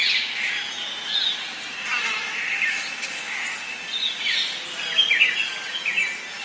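Birds chirping: many short, high calls, some overlapping, fairly faint over a light hiss.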